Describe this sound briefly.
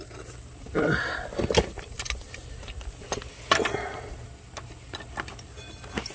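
Steel hand tools clinking and clicking as a socket on a long extension and a breaker bar are fitted onto a bolt.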